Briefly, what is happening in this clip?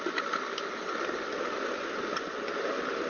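Scattered metallic clicks and clinks of a hand tool against the springs and pump block of an opened refrigerator compressor as the spring mounts are adjusted, over a steady background hum.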